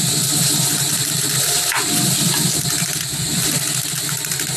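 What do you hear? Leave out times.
Foil sachets of powdered digestive enzyme being slit open with a knife and emptied over a plastic basin: scattered sharp crinkles and taps over a steady rattling hiss.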